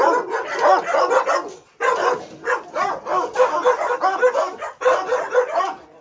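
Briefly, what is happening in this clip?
Pit bull-type dogs barking rapidly and almost without pause.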